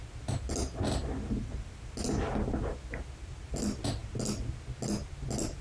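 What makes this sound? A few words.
computer mouse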